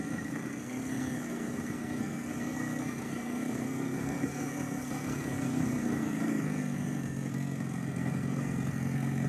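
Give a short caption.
A motor engine running steadily.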